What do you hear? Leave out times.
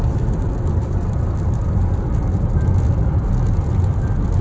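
Steady low rumble of tyre and road noise inside a car's cabin while driving at highway speed on a wet road.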